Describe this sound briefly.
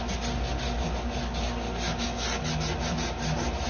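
Fingertips rubbing chalk pastel into paper in quick back-and-forth strokes, blending the chalk to cover the paper. The dry scrubbing is steady.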